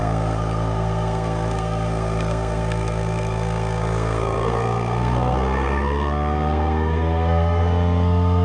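GameSaver Outdoorsman vacuum sealer's pump starting abruptly and running steadily as it draws the air out of a bag of fish fillets. About halfway through, its pitch shifts and it grows a little louder as the vacuum builds and the bag pulls tight.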